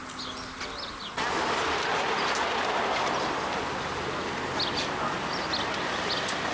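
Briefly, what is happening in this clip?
Small birds chirping in many short, high calls over a quiet outdoor background.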